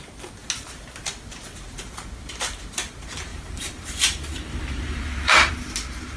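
Handling noise from a coiled HDMI cable being turned over and unwound: scattered soft clicks and rustles, with one louder sharp click late on.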